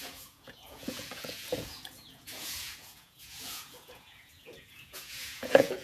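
Domestic poultry calling, with a louder call near the end, over dry rustling as a hand stirs duckling feed pellets on paper.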